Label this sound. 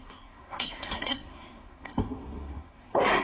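wrench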